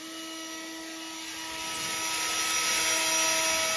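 Kobalt 80-volt cordless leaf blower spinning up at the start, then running with a steady electric whine over the rush of air, getting louder around the middle as it blows leaves.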